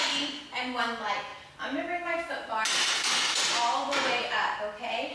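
A woman's voice, talking and laughing without clear words, over clinks and knocks as the Pilates ring and reformer are handled.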